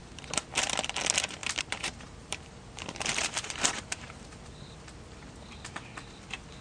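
Two bursts of crinkly rustling and crackling, about half a second in and again about three seconds in, as ingredients are handled and piled into a nabe pot, followed by a few light clicks.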